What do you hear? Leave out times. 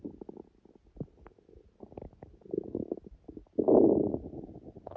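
Empty stomach growling and gurgling: a string of uneven rumbles of varying length, some swelling loud, with short crackling clicks in between.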